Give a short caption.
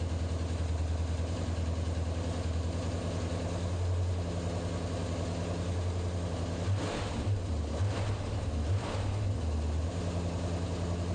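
Cold start of a 1980 Porsche 928's V8.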